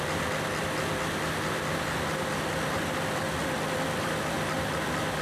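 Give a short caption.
Perkins 1106 six-cylinder diesel generator engine running at a steady speed while the droop adjustment on its injection pump is turned to cure the engine hunting.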